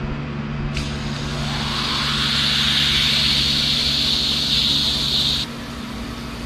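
Aerosol tire sealant and inflator can discharging through its hose into a leaking tire's valve: a steady hiss with a faint rising whine in it. It starts sharply about half a second in and cuts off about five and a half seconds in.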